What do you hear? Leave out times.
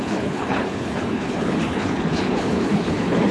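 Freight train of steel gondola cars rolling past: a steady rumble of wheels on rail with clattering over the rail joints and a few sharper metallic clicks.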